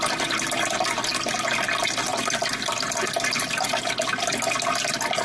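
Aquarium water bubbling: air from an airline rising in a stream of bubbles and popping at the surface, together with the filter's water flow. It is a steady, busy bubbling and trickling.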